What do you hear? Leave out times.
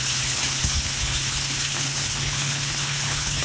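Ground-beef smash burger patties sizzling steadily on a hot Blackstone flat-top griddle, one held flat under a burger press, with a low steady hum underneath.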